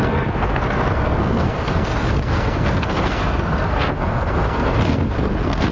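Minebuster wooden roller coaster train running along its wooden track, a steady rumble with rattling clacks, under heavy wind buffeting the onboard microphone.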